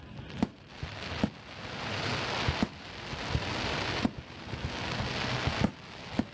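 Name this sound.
fireworks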